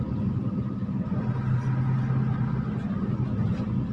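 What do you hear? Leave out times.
Engine and road noise heard from inside the cabin of a moving vehicle.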